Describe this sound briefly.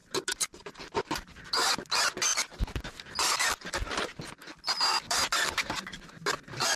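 A DeWalt manual staple gun snapping staples through wire mesh into a wooden frame, among many irregular clicks, scrapes and rattles of the mesh being handled.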